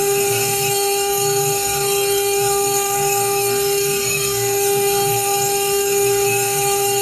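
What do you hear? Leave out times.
CNC router spindle running at 12,000 RPM, its 3 mm carbide endmill milling half-inch polycarbonate: a steady whine made of several even tones over a high hiss.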